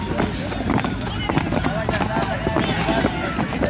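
Many people's feet landing on grass in quick, irregular thuds as a group jumps in place, with voices in the background.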